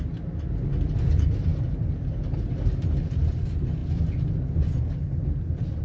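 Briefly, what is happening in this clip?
Steady low rumble of a vehicle in motion, with faint scattered clicks and rattles.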